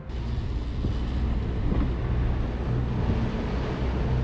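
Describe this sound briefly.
Fishing boat's engine running steadily under way, with wind buffeting the microphone.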